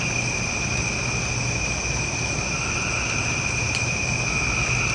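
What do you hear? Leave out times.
Crickets and other insects trilling steadily in two high unbroken tones.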